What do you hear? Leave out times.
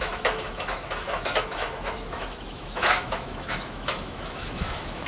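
Stainless-steel wire grate of an Esbit folding charcoal grill being shifted on the grill's steel frame, giving a series of irregular light metallic clicks and rattles.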